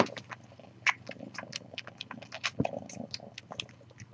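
A kitten suckling on its own fur, making quick, irregular wet sucking and smacking clicks, several a second.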